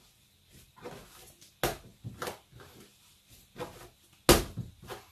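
Sourdough dough being stretched, folded and slapped down onto a wooden chopping board during hand kneading: two loud thuds about two and a half seconds apart, with softer pats and handling sounds between.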